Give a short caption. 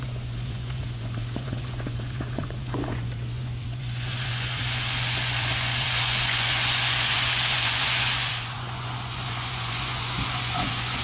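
Tofu scramble frying in a skillet, sizzling steadily, with a few light clicks and taps.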